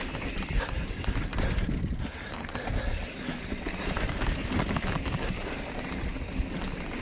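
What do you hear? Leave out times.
Ragley Big Al hardtail mountain bike riding over a rocky dirt trail: tyres rolling and the bike rattling and knocking over rocks in a quick, irregular series of clicks and clunks. Wind rumbles on the microphone throughout.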